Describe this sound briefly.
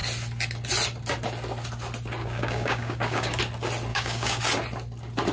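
Toy packaging being torn open by hand, with irregular tearing, crinkling and snapping noises throughout, over a steady low hum.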